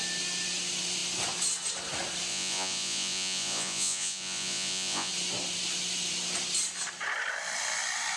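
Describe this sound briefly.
A cutoff saw cutting peeled logs to length.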